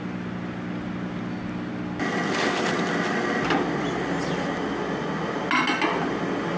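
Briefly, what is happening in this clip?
A steady electrical hum.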